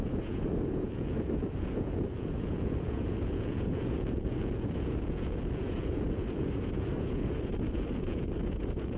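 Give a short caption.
Loud steady wind noise on the microphone: airflow buffeting it as a low, even rumble during a paraglider flight.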